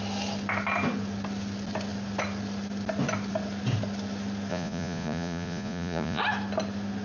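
Courgettes sizzling in a hot frying pan while a wooden spatula scrapes and knocks against the pan, pushing them out into a bowl. A steady low hum runs underneath, and there is one louder scrape near the end.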